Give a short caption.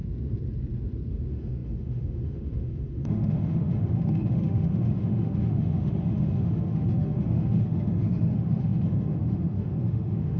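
Boeing 777-300ER's GE90 engines and airflow heard inside the cabin through takeoff and lift-off, a loud steady low rumble.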